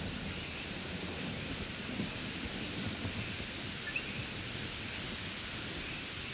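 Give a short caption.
Steady heavy rain pouring onto rainforest foliage, with a low rumble underneath.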